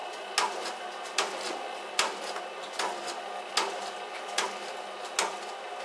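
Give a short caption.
US301s pouch-handling machine running with 0.6 g salt pouches.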